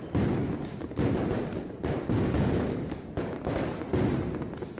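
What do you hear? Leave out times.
Mascletà: a dense, unbroken barrage of ground-level firecrackers (masclets) banging in rapid strings, loud throughout.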